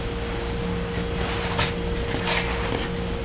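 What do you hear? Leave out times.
Cat eating at its food bowl: a few scattered sharp clicks and taps.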